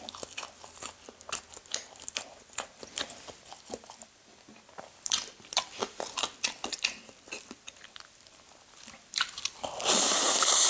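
Close-miked chewing of a chili shrimp toasted sandwich, with scattered wet mouth clicks. About nine and a half seconds in comes a loud crunch of a bite into the toasted bread that lasts a little over a second.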